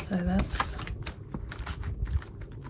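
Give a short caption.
Light clicks, taps and rustles of a clear plastic cash binder and its pages and tracker card being handled.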